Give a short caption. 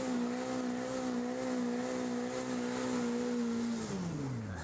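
Sporting trials car engine climbing a muddy wooded hill.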